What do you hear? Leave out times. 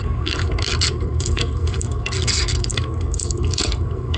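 Handling noise from a large electrolytic capacitor and its wiring being worked against the metal housing of a class D amplifier board.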